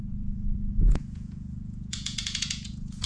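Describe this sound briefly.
Plumbing work on a 12-volt water pressure pump.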